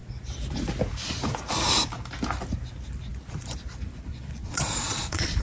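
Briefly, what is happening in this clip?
Hands handling plastic door-sill trim and the wiring-harness clips beneath it: scraping and rustling with scattered sharp plastic clicks.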